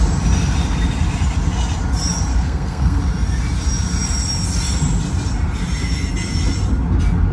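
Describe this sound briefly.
Freight train of autorack cars rolling past: a steady low rumble of steel wheels on rail, with high-pitched wheel squeals that come and go over it.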